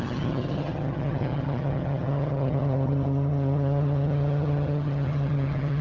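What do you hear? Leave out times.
Porsche 911 (996) Cabriolet's flat-six engine heard from the driver's seat under track driving.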